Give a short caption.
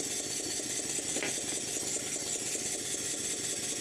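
Stuart Double 10V twin-cylinder model steam engine running on compressed air: a steady fast hiss from its exhaust with a few light clicks.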